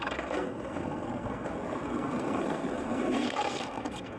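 Skateboard wheels rolling on rough asphalt, a steady gritty rumble that starts suddenly just after the opening. Sharp wooden clacks of the board hitting the ground come three times, the loudest about three seconds in and near the end.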